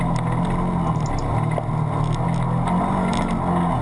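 Can-Am Commander 1000 side-by-side's V-twin engine running steadily as it drives a rough, muddy trail, heard from inside the cab, with scattered light clicks and rattles.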